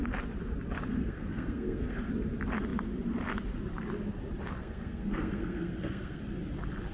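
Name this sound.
footsteps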